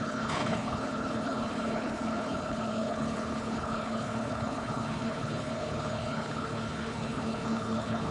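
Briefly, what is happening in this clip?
Steady electrical hum and whine of a powered-up Semco VMC 1000 CNC bed mill, several fixed tones together.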